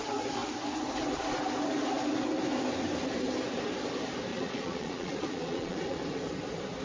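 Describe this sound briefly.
Water running from a tap into a container: a steady, rushing splash.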